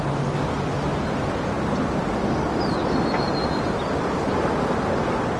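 Rural village outdoor ambience: a steady wash of distant background noise, with a low hum in the first second or so and a short high bird call, falling and then held, about three seconds in.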